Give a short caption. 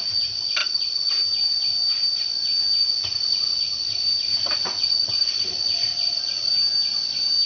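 Steady high-pitched chorus of insects, with scattered sharp taps and knocks of bricks being set and tapped into cement mortar.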